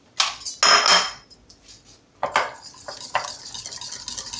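Loud clatter of crockery and utensils being handled, then from about three seconds in a metal wire whisk beating a thick mascarpone and condensed-milk cream in a ceramic bowl, with fast, even clicking and scraping against the bowl.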